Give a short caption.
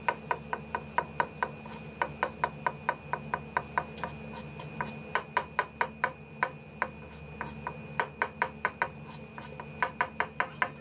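Chef's knife slicing button mushrooms on a plastic cutting board.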